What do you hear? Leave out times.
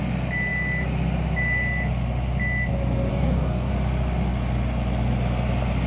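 Bawoo BSL350EX skid steer loader's diesel engine running steadily while the machine works.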